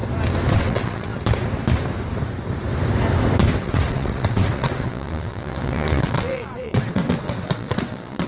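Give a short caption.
Aerial fireworks display.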